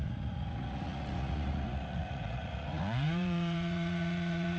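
Motorcycle engine idling, then revved up about three seconds in and held at a steady high speed, the way a bike is held at fixed revs while its exhaust noise is measured.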